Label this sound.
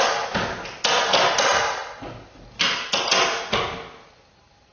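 barn door track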